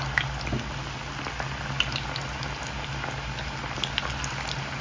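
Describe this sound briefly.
Batter-coated bread sandwiches deep-frying in hot oil in a steel kadai.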